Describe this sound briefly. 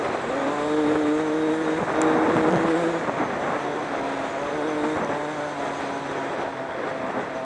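Two-stroke Honda CR125 dirt bike engine, heard from the rider's helmet camera, revving up and down as it runs through the gears.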